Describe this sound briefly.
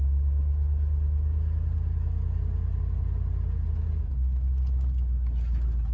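Range Rover Classic's V8 and drivetrain heard from inside the cabin while driving on a dirt trail.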